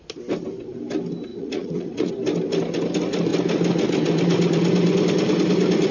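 Pandora House electric household sewing machine stitching a decorative stitch pattern. It starts about half a second in with single needle strokes that speed up over the next few seconds into a steady, rapid run.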